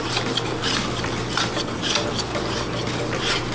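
Plastic cup-holder phone mount being twisted and adjusted by hand: faint scattered clicks and rubbing of the plastic base.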